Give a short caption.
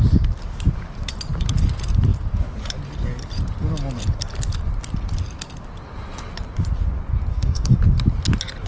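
A climber's rope and climbing hardware being handled, with repeated low thuds of handling noise on a body-worn camera and many short sharp clicks and clinks of metal gear.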